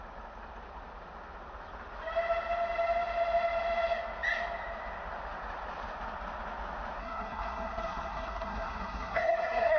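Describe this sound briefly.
Steam locomotive's whistle sounding two long blasts.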